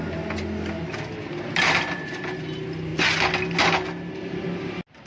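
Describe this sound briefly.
Metal parts of an opened refrigerator compressor, its motor and pump assembly, knocking and clunking against each other and the workbench as they are handled, in a few separate bursts over a steady low hum.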